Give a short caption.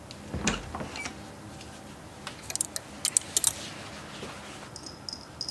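Metal belt buckle clinking and jingling as a belt is fastened.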